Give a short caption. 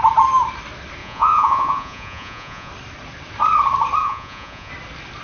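Zebra dove (perkutut) cooing.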